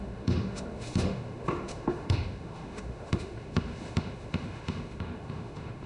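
An irregular series of sharp knocks, about two a second, loud at first and growing fainter.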